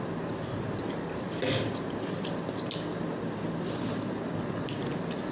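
Eating sounds: chewing and small wet mouth clicks while rice is eaten by hand. One loud, sudden sound comes about one and a half seconds in.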